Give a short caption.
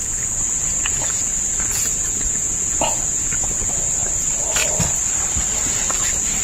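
Steady high-pitched drone of forest insects, with scattered faint clicks and knocks.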